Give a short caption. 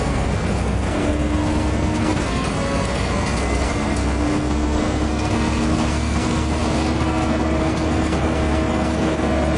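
Volvo B7TL double-decker bus cruising, heard from the upper deck: a steady whine from the engine's cooling fan, the vacuum-cleaner-like "hoover" these buses are known for, over the drone of the diesel engine and road noise.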